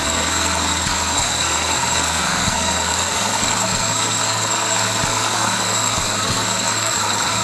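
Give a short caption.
Drill press running steadily with a high whine as its wide cutter bores a large hole through a pine board, throwing off shavings.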